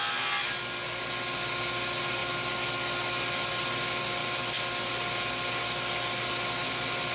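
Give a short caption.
Table saw running with a ripping blade, cutting a shallow groove along a wooden strip.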